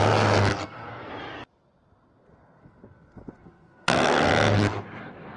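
A-10 Thunderbolt II's GAU-8 Avenger 30 mm rotary cannon firing two short bursts about four seconds apart, each a deep buzz under a second long followed by a fainter rumble. After the second burst the jet's engine whine falls in pitch as it passes.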